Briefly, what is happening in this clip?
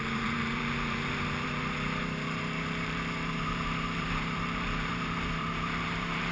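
Sport motorcycle engine pulling steadily up a climb, heard from the rider's seat with wind noise over the microphone.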